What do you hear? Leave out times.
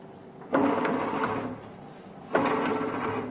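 Automatic rosary chain machine running through its working cycle.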